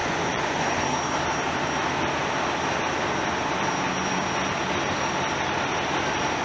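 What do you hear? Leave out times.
Steady din of idling emergency-vehicle engines and traffic, with a faint high steady whine.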